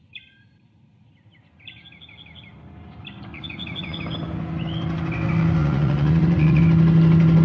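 Birds chirping in short repeated trills against near quiet. Then a helicopter approaches, its engine and rotor growing steadily louder through the second half until they cover the birds.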